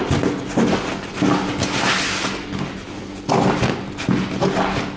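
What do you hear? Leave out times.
A sleeping bag's compression sack being opened by hand: the fabric rustles and the webbing straps and plastic buckles give several sharp clicks and snaps as the straps are loosened.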